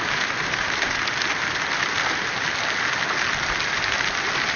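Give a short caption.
Hailstorm: hail falling on stone paving and ground, a steady, dense hiss of countless small impacts that does not let up.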